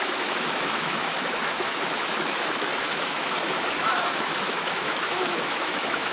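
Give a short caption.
Shallow rocky stream running steadily over and between boulders, a constant rushing of water.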